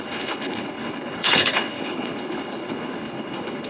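A sudden sharp clatter of small hard objects about one and a half seconds in, dying away quickly, with light rustling before it and a few faint clicks after.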